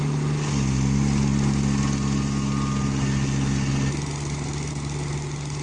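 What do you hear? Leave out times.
Red Roo SP5014 ETRX 33 hp tracked stump grinder running hard, its cutter wheel grinding into a liquidambar stump.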